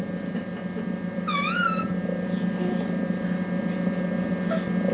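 A baby's short, high-pitched squeal about one and a half seconds in, its pitch wavering up and down, over a steady low hum.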